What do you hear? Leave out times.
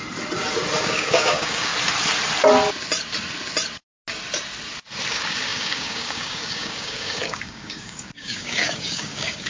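Vegetables sizzling in a hot aluminium karahi over a wood fire while a metal spatula scrapes and taps the pan as they are stirred.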